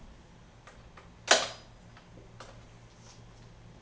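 Clicks and knocks of handling noise on a handheld camera: one sharp click about one and a half seconds in, with a few faint ticks around it.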